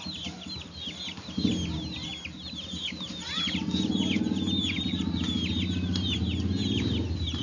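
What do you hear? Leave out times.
A flock of young chicks peeping, a dense, continuous run of short, high, falling peeps.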